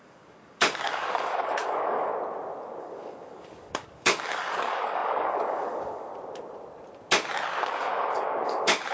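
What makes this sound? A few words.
carbine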